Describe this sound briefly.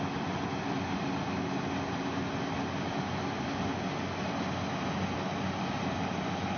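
Massey Ferguson 7274 Cerea combine harvester running steadily under load while cutting and threshing spring barley: its engine and threshing gear give a constant hum at an even pitch.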